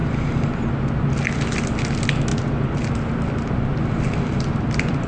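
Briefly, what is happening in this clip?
Brownie batter squeezed from a piping bag into a silicone mould.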